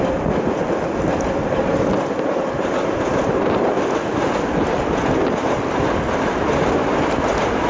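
ChME3 shunting diesel locomotive drawing close with a freight train: its six-cylinder diesel engine gives a steady low rumble over the noise of wheels on the rails, with a few sharp clacks from the wheels.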